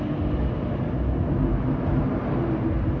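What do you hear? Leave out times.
Steady low rumbling background noise with a faint hum, without distinct knocks or clicks.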